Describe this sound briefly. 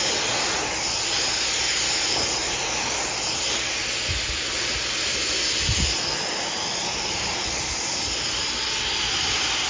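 Handheld hair dryer with a concentrator nozzle blowing steadily, its air rushing through hair held on a round brush. A few soft knocks sound through it.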